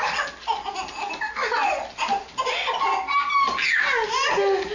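A baby laughing in repeated short, high-pitched bursts, with a held squeal about three seconds in.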